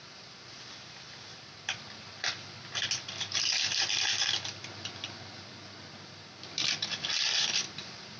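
Plastic-foil seasoning sachet crinkling and rustling in the hand as its powder is shaken out into a pot of soup. It comes in two bursts about three seconds apart.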